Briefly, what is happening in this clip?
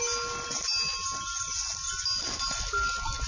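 Bells on a herd of goats ringing and clanking as the animals move and graze, many overlapping tones struck again and again.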